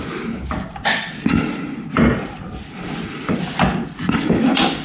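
Gloved hands fitting and turning an oil filter cover into its housing on a motorcycle engine: a string of irregular small clicks and knocks with rubbing of nitrile gloves against the parts, the sharpest knocks a little under one and a half seconds in and again just over one and a half seconds in.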